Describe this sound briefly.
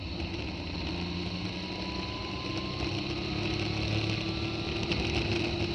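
Motorcycle engine running while riding along a road, its pitch rising and falling with the throttle, under a steady rush of wind over the microphone.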